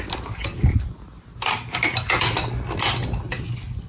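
Long hand ratchet with a 5/8-inch spark plug socket, clicking as it is worked to break spark plugs loose: a few sharp, uneven clicks, most of them in the second half.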